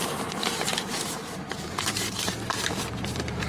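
Paper rustling and crinkling as documents are handled in a glovebox, with a few sharp crackles in the second half. A low steady hum comes in about halfway.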